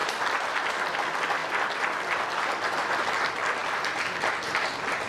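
An audience applauding steadily: many hands clapping together in a sustained round of applause.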